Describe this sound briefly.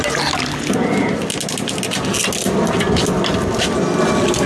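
Liquid sloshing and splashing as it is handled, with many light clicks and knocks of small plastic jelly cups.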